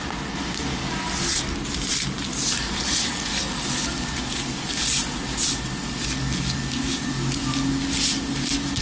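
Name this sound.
stickers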